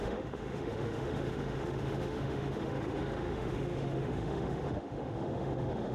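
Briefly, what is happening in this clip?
Single-cylinder ATV engine running steadily at riding speed, with wind and tyre noise on the microphone.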